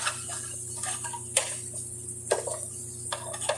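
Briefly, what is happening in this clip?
Metal spoon stirring chicken pieces in a metal cooking pot, scraping and clinking irregularly against the pot's sides and bottom. A steady low hum runs underneath.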